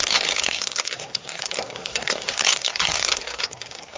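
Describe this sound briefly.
Twin-shaft shredder's steel cutter discs crunching and tearing up plush and plastic minion toys.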